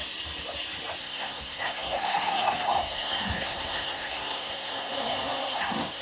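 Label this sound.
hand mixer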